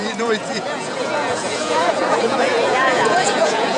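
People talking and chattering, voices overlapping, with no other sound standing out.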